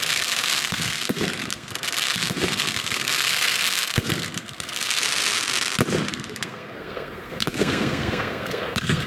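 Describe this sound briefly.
Pangu Fireworks 'Vermillion Bird' fireworks cake firing.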